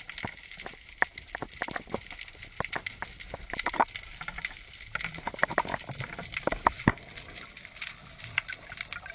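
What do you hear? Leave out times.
Underwater sound picked up by a submerged camera: many irregular sharp clicks and crackles over a low water rush.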